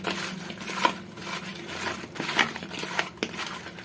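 A hand mixing fried soya chap pieces with curd and spice powders in a plastic bowl: irregular soft squishes and light clicks, over a faint steady hum.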